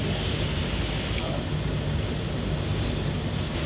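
A long draw on a brass and stainless Fuego mechanical vape mod: a steady airy hiss of breath pulled through the mouthpiece that cuts off about one and a half seconds in with a small click. Breath blowing out the vapor follows, over a steady low hum.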